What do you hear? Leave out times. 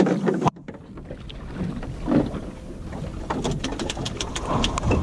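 Water slapping and lapping against the hull of a small open fishing boat, with wind buffeting the microphone and scattered short knocks and splashes.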